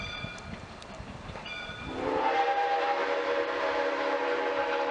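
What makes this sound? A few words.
steam locomotive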